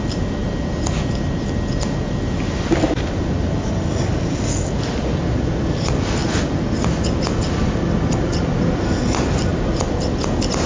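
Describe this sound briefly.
Grooming scissors snipping through a poodle's curly coat.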